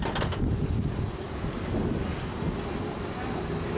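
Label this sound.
door latch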